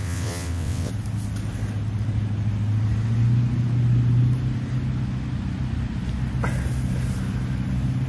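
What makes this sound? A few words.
motor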